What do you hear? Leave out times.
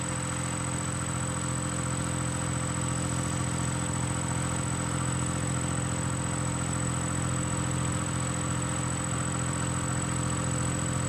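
Several garden tractors' small engines running together under load as they pull plows through the soil, a steady drone that never breaks. A thin, steady high tone runs over it throughout.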